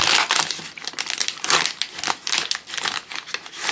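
Paper-and-plastic sterile peel pouch being pulled open by hand: crinkling and crackling of the packaging, loudest in a burst right at the start and continuing in smaller crackles.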